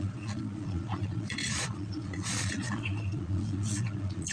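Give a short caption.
Close-miked chewing and mouth sounds of someone eating instant noodles and flatbread, with scattered small clicks from a fork against the plate.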